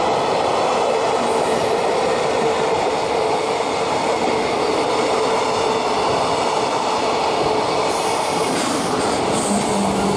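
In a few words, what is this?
freight train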